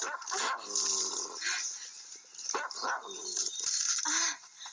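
German shepherd barking repeatedly, several sharp barks in quick succession.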